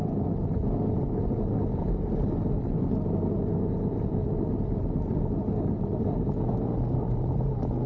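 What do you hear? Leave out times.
Yamaha Ténéré 700's parallel-twin engine running steadily under way on a dirt track, a muffled, low rumble with no changes in pitch or sudden noises.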